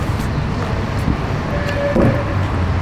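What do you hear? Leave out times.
Steady road traffic running past.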